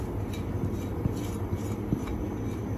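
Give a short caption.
Light clicks and taps of a glass bowl and spatula against a frying pan as ground spices are tipped into tamarind water, over a steady low hum.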